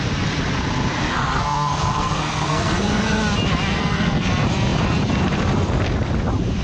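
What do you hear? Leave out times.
Racing kart engine heard onboard at full race pace.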